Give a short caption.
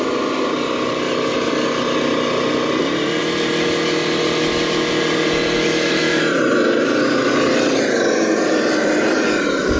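Simulated engine sound played through the Sense Innovations ESS Dual Plus sound module's speakers on a Traxxas TRX4 RC crawler, growing steadily louder as the truck climbs toward the microphone.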